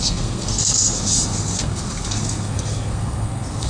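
A few short scraping, rattling handling sounds, loudest about a second in, over a low steady outdoor hum, as a man climbs onto a trampoline and pulls out a tape measure.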